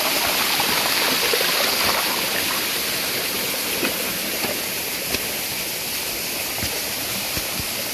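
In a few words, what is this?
stream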